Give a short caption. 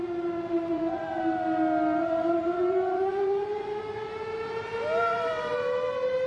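Emergency-vehicle siren in a slow wail.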